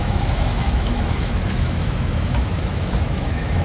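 Busy street ambience: steady road-traffic noise with the voices of a crowd mixed in.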